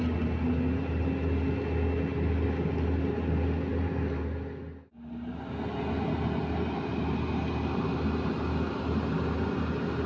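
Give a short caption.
Diesel engine of a Dynapac CA250 vibratory roller, stuck in mud, running steadily under load.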